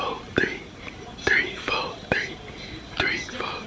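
A man whispering in short phrases close to the microphone, with a few sharp clicks among them.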